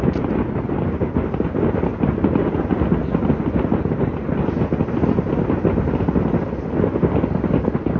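Large fireworks display across a river, heard from a distance as a dense, continuous rumble of overlapping shell bursts.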